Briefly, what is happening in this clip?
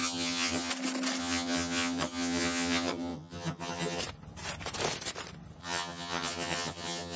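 Frozen-food packaging and plastic freezer drawers being handled: dense crinkling, rustling and clicking of plastic bags and wrappers, with a steady low hum underneath. The texture shifts abruptly a few times.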